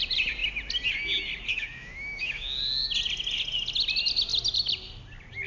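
Forest birdsong: several birds chirping, trilling and whistling in quick overlapping phrases, thinning briefly twice. Near the end a low steady tone comes in, and there is a single click.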